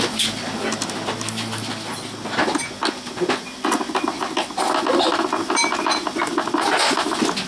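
Hand screwdriver turning a small screw into a watch winder's panel: faint metal scraping and ticking from the blade in the screw head, with a few sharper clicks.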